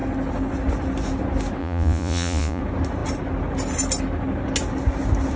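Light handling noise from a stroller's fabric sun canopy and the thin steel wire being threaded through it: faint rustling with a few small clicks and ticks in the middle, over a steady low hum.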